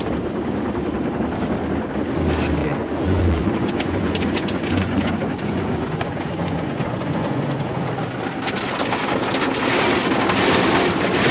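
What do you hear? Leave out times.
An Autec soft-touch car wash working over the car, heard from inside the cabin: water spraying and cloth brushes scrubbing against the body and glass.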